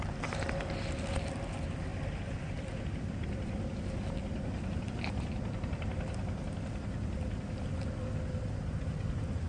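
Wind buffeting the microphone, a steady low rumble, with a faint steady tone and a few light rustles.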